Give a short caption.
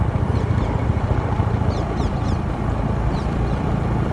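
Small motor scooter engine running steadily while riding along a paved road.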